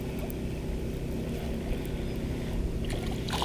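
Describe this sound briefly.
Water lapping against a small fishing boat's hull over a steady low hum, while a spinning reel is cranked, with a few light clicks.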